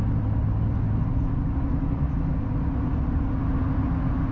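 Steady road and engine noise heard inside a moving car's cabin: a constant low rumble and hum with no changes.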